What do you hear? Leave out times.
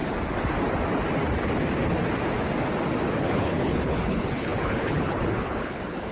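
Small waves breaking and washing up a sandy beach: a steady wash of surf that swells and ebbs.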